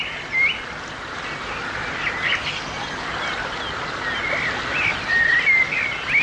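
Small songbirds chirping and twittering in quick short phrases over a steady hiss, with a sharp click near the end.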